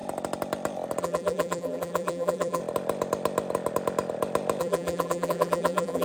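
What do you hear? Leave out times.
Husqvarna 562 two-stroke chainsaw at full throttle in the cut.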